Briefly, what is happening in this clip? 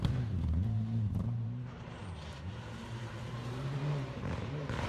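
Rally cars accelerating hard on a gravel stage, one after another: the engines rev up through the gears, the pitch climbing and dropping back again and again at each shift.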